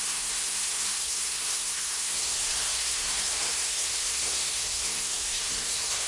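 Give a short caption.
Compressed-air spray gun hissing steadily as it atomises disinfectant, with a few faint knocks now and then.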